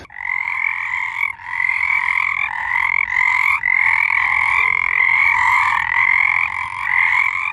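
Frogs croaking in a steady chorus: short, repeated, rasping calls that overlap one another, starting about a third of a second in.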